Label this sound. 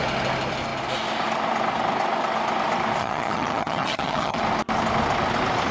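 truck engine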